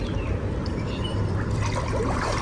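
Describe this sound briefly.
Swimming-pool water sloshing and trickling around a swimmer's body as he floats face down, lifts his legs.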